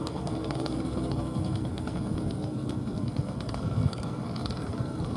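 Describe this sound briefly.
Small engine of a homemade three-wheeled scooter running at a steady speed, holding one even engine note as the scooter drives across the field.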